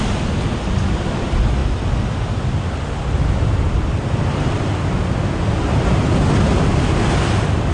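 Steady rushing, buffeting noise of wind on the microphone, heaviest in the low rumble, swelling and easing a little without any clear knocks or tones.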